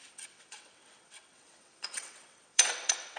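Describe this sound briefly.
Metal hand tools clinking: a wrench picked up and fitted to a dirt bike's rear axle nut.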